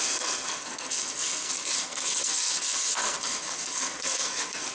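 Polystyrene foam shipping case being pulled apart by hand: foam rubbing and scraping against foam, with plastic wrap rustling and a sharp click about three seconds in.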